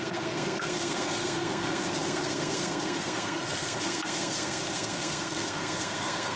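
Steady hum of street traffic, with a few short clicks about half a second, one second and four seconds in.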